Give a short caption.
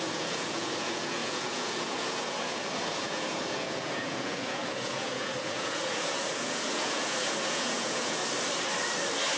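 A field of dirt-track race cars running at speed around the track, their engines a loud continuous drone that rises and falls in pitch, with crowd voices mixed in.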